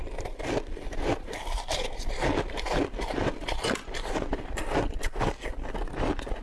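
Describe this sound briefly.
Frozen shaved ice crackling, crunching and scraping against a metal spoon, close to the microphone, as a dense run of small sharp crackles.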